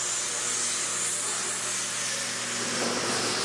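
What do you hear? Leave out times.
Power tools running steadily in a school metal and wood shop, a continuous mechanical noise with a high whine that dips and recovers a few times.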